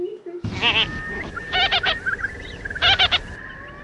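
Wading birds calling at a shallow pond: three short bursts of a wavering, bleating-like call about a second apart, over a steady high whistling note.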